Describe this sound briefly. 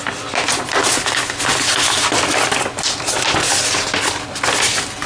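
A large printed paper poster being handled and folded back up.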